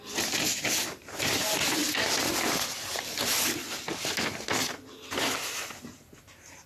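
Notebook paper rustling as a sheet is handled and laid over the page, a run of quick irregular rustles that die away about five and a half seconds in.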